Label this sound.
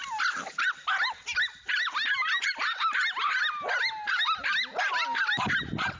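dog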